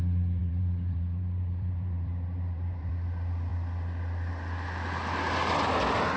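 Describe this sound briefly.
Cessna 208B Grand Caravan's PT6A turboprop at takeoff power: a steady low propeller drone that slowly fades as the aircraft climbs away.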